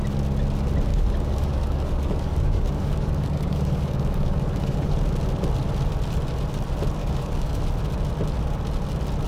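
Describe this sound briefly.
In-cabin sound of a 2014 Mitsubishi L200's 2.5 DI-D four-cylinder turbodiesel driving along, its note stepping up and down as it changes speed, over tyre noise on a wet road and rain hitting the windscreen.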